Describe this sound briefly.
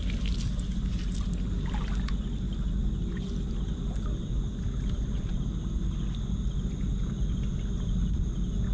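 Shallow seawater sloshing and splashing around a wader's legs and a long-handled scoop net worked through seagrass, with scattered small splashes and clicks over a steady low rumble.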